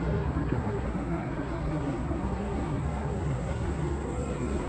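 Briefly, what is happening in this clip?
Steady low noise of a ride down in a Doppelmayr two-seat fixed-grip chairlift, with a faint hum under it.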